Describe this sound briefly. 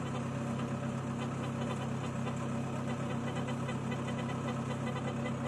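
Small rice combine harvester running steadily as it harvests, a constant low engine-and-machinery hum that holds at one pitch.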